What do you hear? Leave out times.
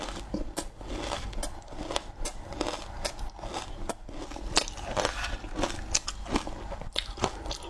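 Close-miked crunching and chewing of matcha-flavoured crushed ice, a dense, irregular crackle of crunches that goes on without a break.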